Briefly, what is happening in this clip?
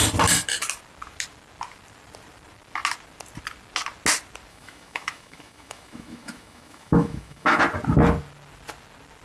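Small metal parts of a Yamaha Autolube two-stroke oil pump being handled during reassembly: scattered clicks and scrapes as pliers tighten its nut.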